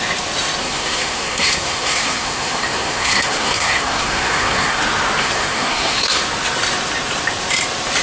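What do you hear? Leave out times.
Small clicks and light scraping of fingers working a transistor radio's tuning capacitor and dial drive.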